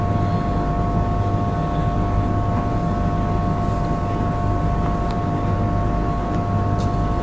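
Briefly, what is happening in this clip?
Steady hum of the onboard equipment inside a Mk4 passenger coach of an Intercity 225 train standing still.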